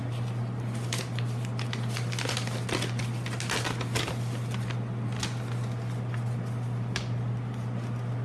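A folded paper leaflet being unfolded and handled: a run of crisp rustles and crackles, thickest in the middle and loudest about three and a half seconds in, with a few more later, over a steady low hum.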